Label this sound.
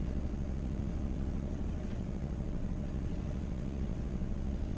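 boat engine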